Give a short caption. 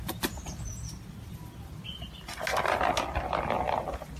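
Mostly near silence.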